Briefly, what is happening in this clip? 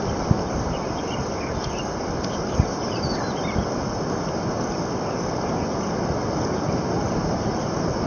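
Outdoor ambience.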